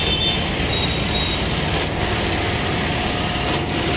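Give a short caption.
Ricoh C751 colour production printer running steadily with a faint hum, printing sheets out into its output tray.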